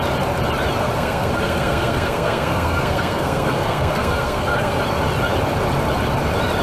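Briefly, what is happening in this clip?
Temsa Maraton coach driving at a steady speed on a motorway, heard from aboard: a continuous, even mix of engine and road noise with a faint steady whine.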